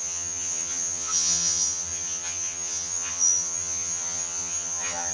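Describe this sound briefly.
Insect trilling steadily at a high pitch in a fast, even pulsing rhythm.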